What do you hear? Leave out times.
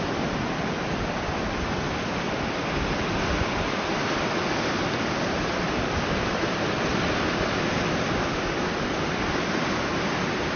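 Twin-engine high-wing propeller airliner passing low overhead, its engines a loud steady drone that starts abruptly.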